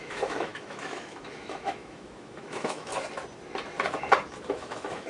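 Action figure packaging being handled and opened: irregular plastic clicks and rustles, with a few sharper clicks about two and a half to four seconds in.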